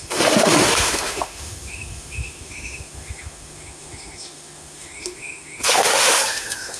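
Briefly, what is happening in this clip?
A hooked fish thrashing at the surface of a pond on the line, with two splashes.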